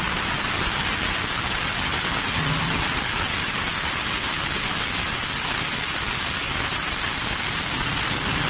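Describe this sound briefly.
4 kW fiber laser cutting head cutting 12 mm stainless steel plate: a steady, loud hiss of the assist-gas jet through the nozzle, with a steady high band on top.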